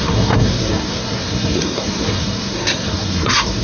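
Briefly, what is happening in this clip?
A knife filleting a walleye on a plastic cutting board: irregular sharp knocks and clicks as the blade and fish hit the board, over soft scraping and cutting sounds.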